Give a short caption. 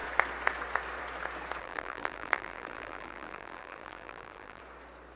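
Audience applauding.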